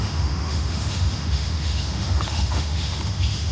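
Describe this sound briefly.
Forest ambience: a steady high-pitched insect drone over a low rumble, with scattered faint clicks and rustles.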